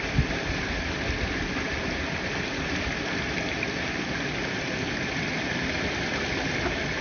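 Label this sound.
water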